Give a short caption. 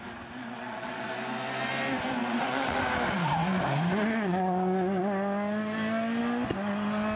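Peugeot rally car's engine at full throttle, its revs climbing in steps through upshifts as it comes closer.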